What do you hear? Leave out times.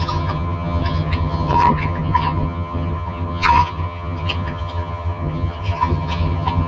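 Irregular mechanical clicks and rattles, with a few sharper knocks, over a steady thin whine.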